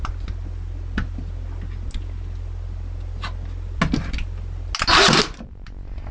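Ferrex CCT18GW battery nail gun and stapler firing staples into a softwood batten: a few light clicks of handling, then a sharp loud shot about five seconds in and another a moment later. The staples are driven short, left standing proud of the wood.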